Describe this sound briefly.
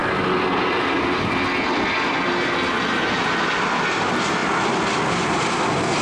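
Boeing 757-200 jet engines at climb power just after takeoff.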